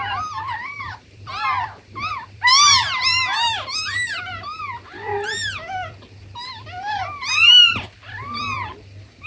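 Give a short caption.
Two-day-old newborn kittens mewing.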